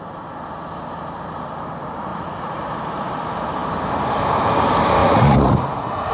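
Passenger train approaching and passing close by: a rising rush of wheels on rails that swells steadily and is loudest about five seconds in, then drops away briefly before a second surge of train noise.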